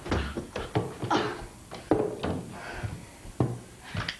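About a dozen irregular knocks and thuds over four seconds, sharp and unevenly spaced.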